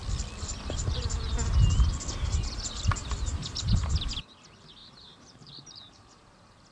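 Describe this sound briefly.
Birds calling over a fast run of high chirps, with a low wind rumble on the microphone.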